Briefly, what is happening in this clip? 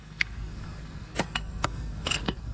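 HART 1/2-inch drive impact wrench with a 21 mm socket hammering rusty lug nuts loose, a steady fast rattle in long runs.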